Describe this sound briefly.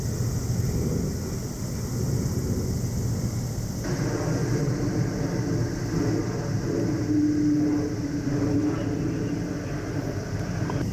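Steady outdoor background noise: a low rumble under a constant high hiss.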